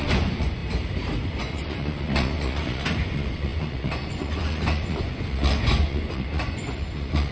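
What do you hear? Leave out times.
Freight train's wagons rolling past: a steady low rumble with a quick run of wheel clacks over the rail joints.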